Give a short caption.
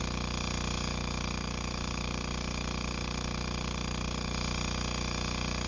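Loud, steady mechanical running noise that stays the same throughout, with a faint regular pulse underneath.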